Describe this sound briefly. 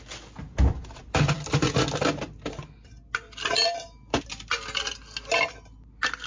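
Water running and splashing in short, irregular spells, with scattered clinks and knocks.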